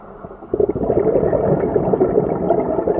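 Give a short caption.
A scuba diver breathing underwater beside the camera.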